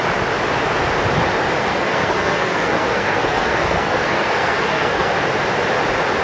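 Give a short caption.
A mountain river rushing steadily: an even wash of water noise that holds the same level throughout.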